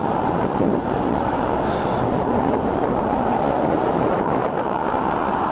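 Steady, loud rush of wind buffeting the microphone of a camera mounted on a moving bicycle, over road noise, starting abruptly just after the start.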